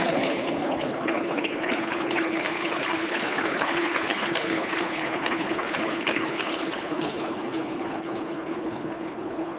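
Thin applause from a small crowd in an ice arena, individual claps standing out, slowly fading, over a steady low hum.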